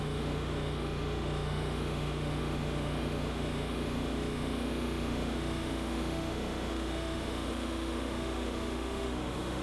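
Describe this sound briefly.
Timbery M120 band sawmill's motor running steadily.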